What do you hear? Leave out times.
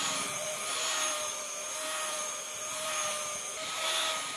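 Woodshop power tools at work.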